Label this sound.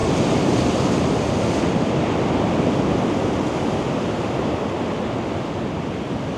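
ocean waves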